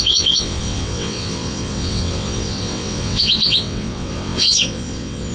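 European goldfinch chirping in three short bursts of quick high notes: a run of about five notes at the start, four more a little past halfway, and a quick sweeping pair near the end, over a steady low background rumble.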